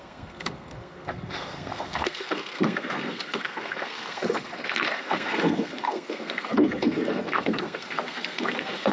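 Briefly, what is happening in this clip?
Canoe being paddled.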